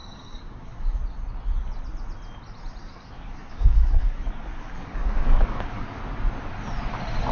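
Outdoor-sounding recording of a low rumble with faint high chirping. From about four and a half seconds in, a run of rhythmic clopping knocks comes in.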